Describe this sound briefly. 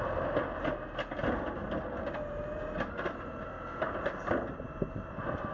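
Automated side-loader garbage truck running and pulling forward to the next bins.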